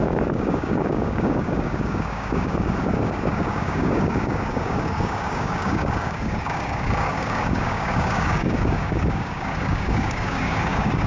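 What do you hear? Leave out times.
A 1994 International 4900 truck's DT466 inline-six diesel engine running, with an uneven, gusty rumble over it typical of wind on the microphone.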